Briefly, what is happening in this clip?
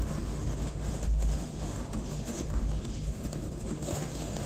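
Rustling of a disposable dog diaper being handled around a small dog.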